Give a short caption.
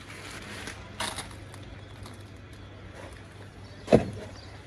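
A few scattered sharp knocks over a faint steady low hum.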